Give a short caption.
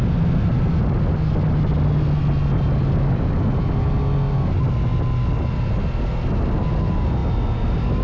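Yamaha MT-09 SP's three-cylinder engine running under way, its pitch rising and falling with the throttle.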